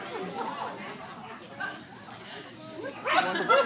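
People chatting in a large hall, with a dog barking among the voices and a louder burst of sound near the end.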